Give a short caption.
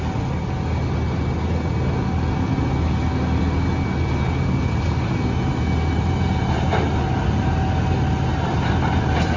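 Large Volvo crawler excavator's diesel engine running steadily under load as it digs and loads broken rock.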